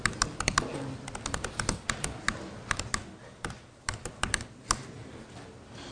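Typing on a computer keyboard: a quick, irregular run of key clicks as terminal commands are entered, stopping about five seconds in.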